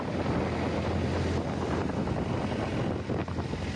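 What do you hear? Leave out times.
Wind buffeting the microphone over the steady low drone of a wooden fishing boat's engine, with the rush of sea water alongside.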